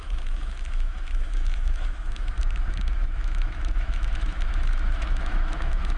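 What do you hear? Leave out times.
Wind buffeting a pole-mounted GoPro Hero 3's microphone as a rider slides down a powder slope.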